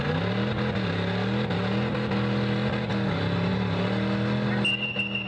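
Demolition derby cars' engines revving up and then running steadily at high revs. A high steady tone sounds for about a second near the end.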